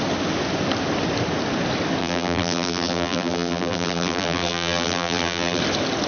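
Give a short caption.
Flowing river water rushing steadily, with a few brief splashes scattered through.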